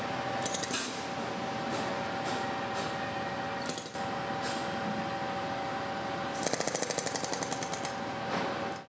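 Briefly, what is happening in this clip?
Construction-site machinery.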